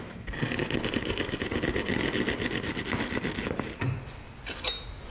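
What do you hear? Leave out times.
Wooden rolling pin rolled back and forth over dry gritty granules on a wooden board: a dense crackling crunch and scrape.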